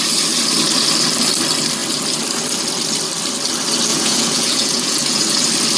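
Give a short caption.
Bone-in ribeye steak searing in a hot cast-iron skillet: a steady sizzle of hot fat and foaming butter, with a few faint clicks.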